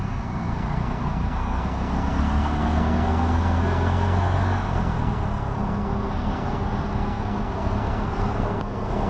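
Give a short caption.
Road vehicle's engine running on the move, its pitch climbing in stretches as it picks up speed, over steady road noise.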